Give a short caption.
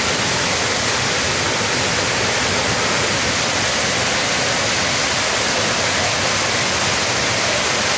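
Water-curtain fountain pouring a sheet of water from an overhead ledge into a shallow pool, a loud steady rushing splash.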